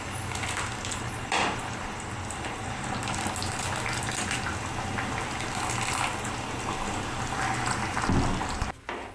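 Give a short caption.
Metal ladle stirring thick soup in a pan, lifting it and pouring it back with soft splashing and dripping.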